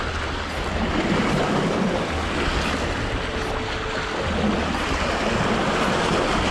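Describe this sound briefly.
Sea waves surging and washing over a rocky shore, with wind rumbling on the microphone.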